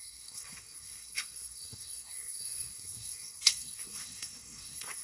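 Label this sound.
insects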